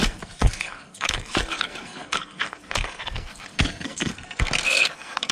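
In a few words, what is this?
ice axe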